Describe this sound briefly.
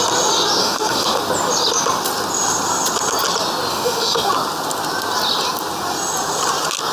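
Small birds chirping and calling around a seed feeder, over frequent sharp clicks and taps of a finch pecking and husking sunflower seeds on the feeding tray.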